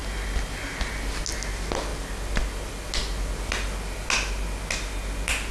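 A cupped hand patting lightly on the scalp as a tapping massage. Each pat is a sharp, hollow pop, about nine of them at a steady pace of a little under two a second, starting about one and a half seconds in.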